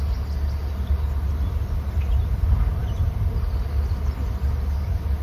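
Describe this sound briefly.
Outdoor ambience: a steady low rumble with faint, scattered bird chirps.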